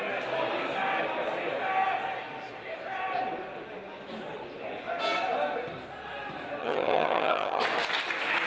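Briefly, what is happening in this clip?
Voices of a small football crowd shouting and calling, with a few sharp knocks.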